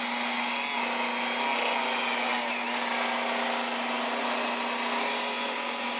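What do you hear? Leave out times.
Table saw running and ripping a thick glued-up block of laminated hardwood along the fence: a steady hum with an even cutting noise over it.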